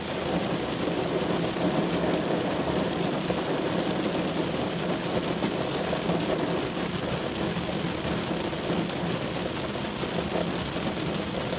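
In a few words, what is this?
rain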